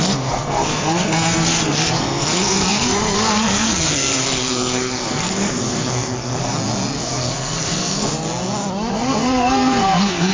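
Several radio-controlled off-road race cars' motors revving and easing off as they race, overlapping whines that rise and fall in pitch.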